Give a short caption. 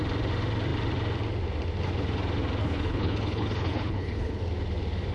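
Engine and road noise of a vehicle driving along, a steady low drone with hiss above it.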